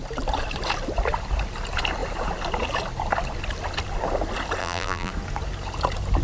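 Kayak paddles dipping and splashing, water dripping and trickling off the blades in many small splashes, over a steady low rumble.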